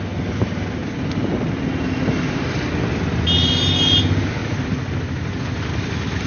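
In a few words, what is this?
auto-rickshaw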